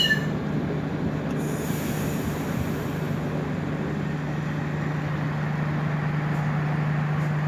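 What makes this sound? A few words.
diesel train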